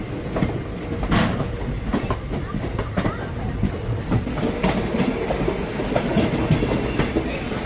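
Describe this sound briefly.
Indian Railways express coaches pulling out of a station, wheels clattering over rail joints and points in an uneven run of clicks.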